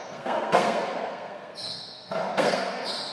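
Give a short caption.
A softraquet rally.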